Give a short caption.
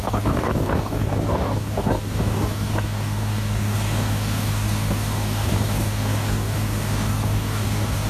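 An abra's diesel engine running with a steady low drone as the boat cruises, with water rushing along the hull and wind buffeting the microphone.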